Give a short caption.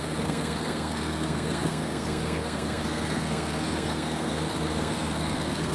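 Boat motor running steadily with a low hum, under a steady wash of wind and water noise.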